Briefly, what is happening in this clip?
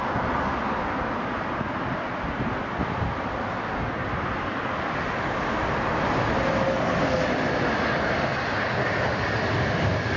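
Chinese passenger train, an SS8 electric locomotive hauling 25G coaches, passing at speed.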